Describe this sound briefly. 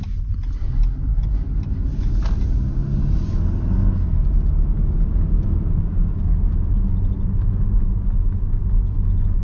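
Interior drive noise of a Mitsubishi ASX II's 1.3-litre four-cylinder petrol engine and tyres at low town speed, a steady low rumble. The engine note rises a few times as the car pulls away and picks up speed.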